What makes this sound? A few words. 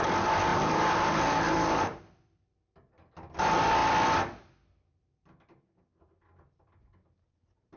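power tool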